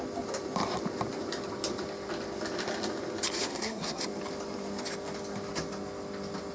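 Model railway diesel switcher locomotive running slowly, its small electric motor giving a faint steady hum, with scattered light clicks from its wheels over the rail joints and turnouts.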